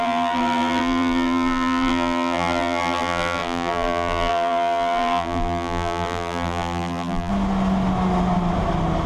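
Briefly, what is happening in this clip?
Citroen Saxo race car's four-cylinder engine heard from inside the cabin at racing pace, its revs repeatedly climbing and falling.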